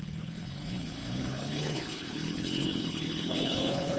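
Superbike engines idling with a steady low hum. One is blipped about one and a half seconds in, its pitch rising and falling, and another rising engine note comes near the end.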